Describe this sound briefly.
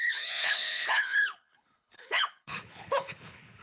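A baby squealing and giggling in many short, high-pitched bursts with brief pauses between them.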